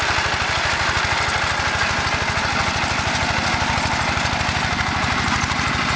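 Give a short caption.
Quick G1000 hand tractor's single-cylinder Yanmar diesel engine running steadily under load, chugging evenly as its cage wheels pull through a flooded rice paddy.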